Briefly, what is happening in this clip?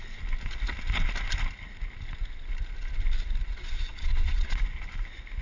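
Mountain bike ridden along a dirt singletrack, heard through a GoPro: wind buffeting the microphone and the bike rattling over the ground, with several sharp knocks from bumps.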